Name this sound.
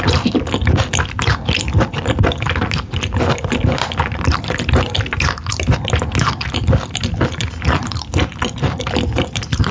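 chewing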